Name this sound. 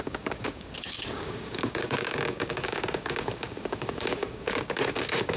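knife cutting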